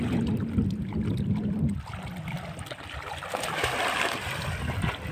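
River water splashing and flowing over a steady low rumble, with a hissy surge of water about four seconds in.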